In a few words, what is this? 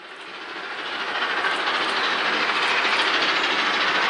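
steam locomotive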